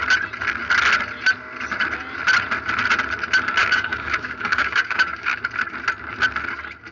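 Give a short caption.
Rally car engine running hard at high revs, heard from inside the cabin, with loose gravel crackling and pinging against the underside.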